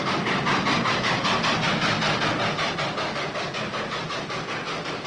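Steam locomotive chuffing in rapid, even exhaust beats, slowly getting quieter as the train draws to a stop.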